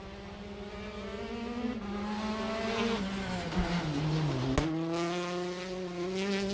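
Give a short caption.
Rally car's turbocharged four-cylinder engine at full throttle, its note climbing and growing louder.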